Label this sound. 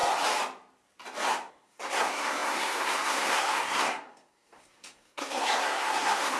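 plastering trowel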